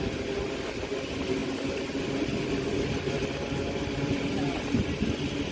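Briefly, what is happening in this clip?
Vintage passenger train of 45000-series coaches, hauled by an electric locomotive, running on the rails, heard from an open coach window: a steady rumble of wheels and track with wind on the microphone.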